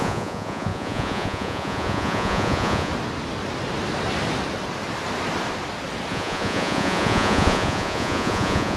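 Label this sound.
surf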